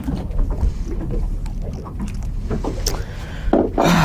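Ambience on a small boat at sea: a steady low rumble of wind on the microphone and water against the hull, with scattered light knocks on the fibreglass deck and a sharper knock near the end.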